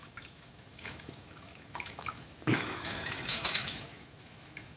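Hands swishing chopped spinach in water in a steel tray, with scattered light splashes and clicks, then a louder slosh of water and scrape of the metal tray about three seconds in as the tray is lifted.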